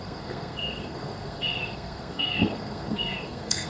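A bird repeating a short, high chirp about once a second, with one sharp click near the end.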